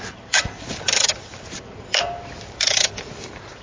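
A ratchet wrench with a 10 mm socket undoing the coil-pack bolts on a small three-cylinder engine: a sharp click, a short burst of rapid ratchet clicking about a second in, then another sharp click and a second run of ratcheting near three seconds.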